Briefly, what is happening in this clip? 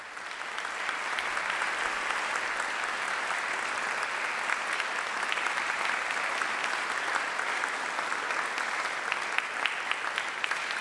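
Audience applauding.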